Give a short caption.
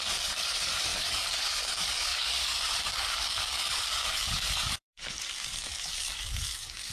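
Abalone (ormers) frying in a frying pan.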